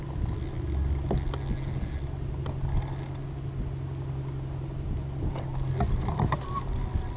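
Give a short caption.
Handling noise from an angler fighting a fish on a spinning rod in a small boat: a few sharp knocks and clicks of rod and reel.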